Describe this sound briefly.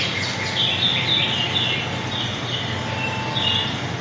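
Birds chirping in bursts of quick, high twittering notes, in several clusters, over a steady low hum.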